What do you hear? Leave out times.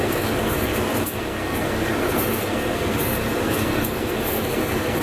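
Cabin running noise of a 1998 Mitsubishi Fuso Aero Midi MK (KC-MK219JVF) one-step city bus under way: a steady engine drone and road noise, with small clinks and rattles from the interior. The level dips briefly a couple of times.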